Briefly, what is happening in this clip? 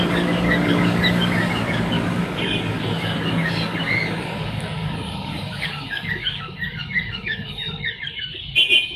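A cageful of zebra finches calling: a dense, busy chatter of short high chirps and nasal honks.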